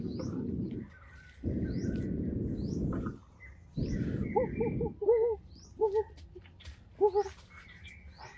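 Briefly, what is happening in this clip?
Wild birds chirping and calling.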